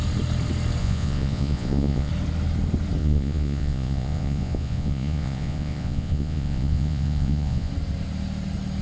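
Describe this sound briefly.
Thwaites site dumper's diesel engine running as the dumper drives along.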